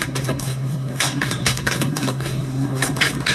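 Tarot cards being shuffled and handled, a quick, uneven run of light clicks and snaps, with sharper snaps about a second in and near the end. A steady low hum sits under it.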